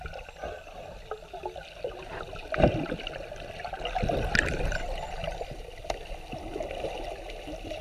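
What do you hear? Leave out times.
Underwater sound through a camera housing: water rushing and gurgling past the camera with scattered clicks.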